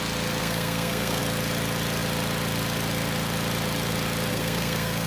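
Engine running at a steady, unchanging speed.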